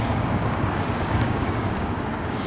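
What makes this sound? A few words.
outdoor ambience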